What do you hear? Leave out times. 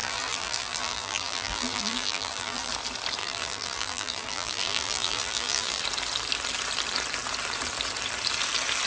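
Slices of tofu-skin (yuba) roll filled with tofu and seaweed shallow-frying in a little oil, sizzling steadily as they brown, while wooden chopsticks turn the pieces in the pan.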